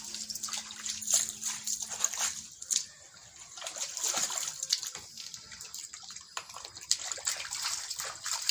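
Water sloshing and dripping in a plastic basin as a python is washed by hand in it, with scattered small splashes as the snake is lifted and lowered.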